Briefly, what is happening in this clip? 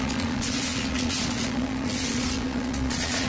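Aluminum foil crinkling faintly in short, irregular rustles as it is folded around a large potato, over a faint steady hum.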